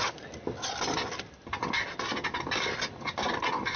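A metal spoon stirring thick potato soup in a stainless steel pot, scraping and lightly clinking against the pot's bottom and sides in irregular strokes, with a brief pause about one and a half seconds in.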